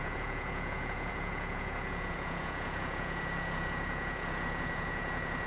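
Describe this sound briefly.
Diesel engine of an International F5070 tandem-axle dump truck idling steadily while the raised dump body is lowered, with a thin steady high whine running through the engine sound.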